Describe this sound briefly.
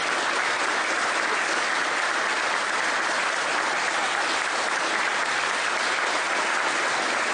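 Audience applauding: sustained, steady clapping from a roomful of people.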